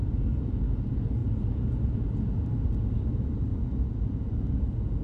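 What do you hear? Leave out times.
Steady cabin noise of a Boeing 737 MAX 8 heard from a window seat beside the engine: a constant deep rumble of the CFM LEAP-1B turbofans and airflow, with a faint high whine above it, as the jet descends toward landing.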